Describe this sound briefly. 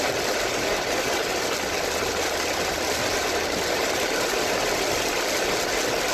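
Heavy rain pelting a moving car's roof and windshield, mixed with tyre spray on the flooded highway: a dense, steady hiss heard from inside the cabin.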